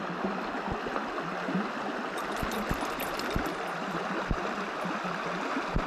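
Shallow river water running steadily over stones, with a few faint knocks scattered through it.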